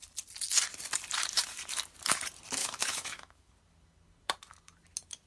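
Aluminium foil wrapper crinkling and tearing in quick bursts as it is peeled off a chocolate egg. After a brief quiet pause, a few sharp clicks near the end as the chocolate shell is cracked open around the plastic toy capsule.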